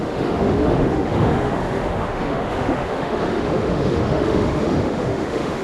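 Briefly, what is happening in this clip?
Sea waves breaking and washing over a rocky shore, a steady rushing wash of surf.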